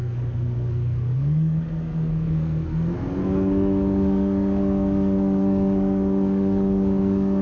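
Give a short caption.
Jet boat's outboard jet motor running under way.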